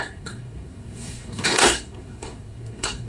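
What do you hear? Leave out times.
Plastic Lego parts of a Clone Turbo Tank model clicking and rattling as they are handled and a turret section is pulled off.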